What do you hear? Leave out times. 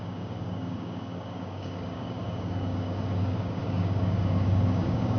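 Diesel freight locomotive passing close by.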